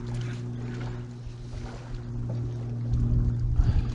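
Steady low hum of a bow-mounted electric trolling motor on a bass boat. From about three seconds in, wind buffets the microphone.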